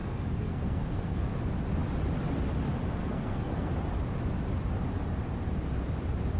Hong-Kong::WanChai noisy neon by night, 2007
广东, 中华人民共和国/China